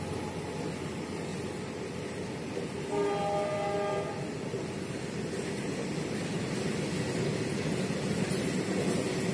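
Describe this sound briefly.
Covered freight wagons of a long goods train rolling past at speed, a steady rumble and rattle with the clickety-clack of wheels over rail joints.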